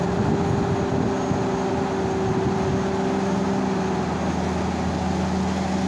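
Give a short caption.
Tata Hitachi EX600 hydraulic excavator's diesel engine running steadily under working load, its note shifting a few times as the bucket is lifted out of the water and swung.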